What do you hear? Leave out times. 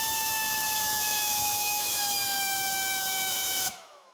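Power drill spinning a 12 V brushless PC cooling fan by its hub. About four quick trigger blips.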